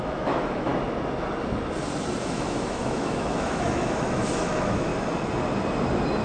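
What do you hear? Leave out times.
Vintage R33 and R36 New York subway train running into an underground station.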